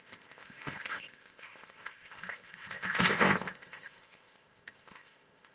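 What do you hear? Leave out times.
Footsteps crunching through snow at an uneven pace.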